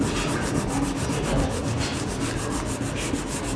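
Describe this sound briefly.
Crayon rubbing on paper in steady, scratchy strokes as it shades in an area of a drawing.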